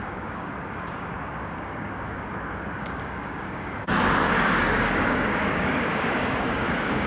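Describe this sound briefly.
Road traffic noise: a steady hiss of passing cars that swells toward a peak.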